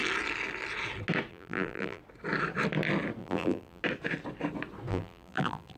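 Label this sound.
spinning toy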